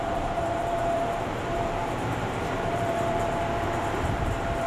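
Walk-in cold room's evaporator fans running: a steady whir of moving air with a constant mid-pitched hum.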